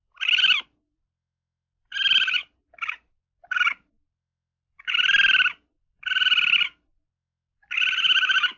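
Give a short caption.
Raccoon chittering.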